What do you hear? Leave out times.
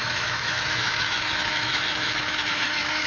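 Battery-powered TrackMaster toy train's small electric motor running steadily, its gears and wheels rattling along plastic track, with a constant low hum.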